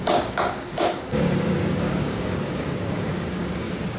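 A steel hammer striking a metal punch set against a motorcycle's rear wheel hub: three sharp blows about 0.4 s apart, driving out the hub's bush. The blows stop about one and a half seconds in, and a steady low hum carries on.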